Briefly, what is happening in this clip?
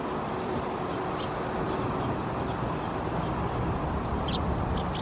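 Steady road-traffic noise, with a dozen or so short, high chirps of Eurasian tree sparrows scattered through it.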